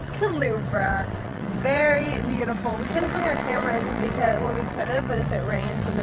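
A woman's voice talking and exclaiming without clear words, over a steady low hum.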